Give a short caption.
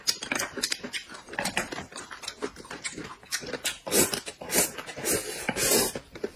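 Two people eating: noodles slurped and corn on the cob gnawed off the cob, with a dense, irregular run of wet chewing and smacking sounds.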